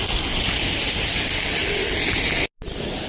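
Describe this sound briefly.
Meat sizzling on a barbecue grill, a steady hiss. A bird coos a few times in the background.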